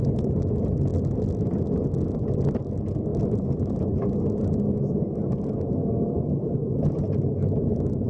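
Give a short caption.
Subaru rally car's flat-four engine running hard at speed on gravel, heard from inside the cabin with heavy tyre and road rumble. Scattered sharp clicks of stones hitting the car.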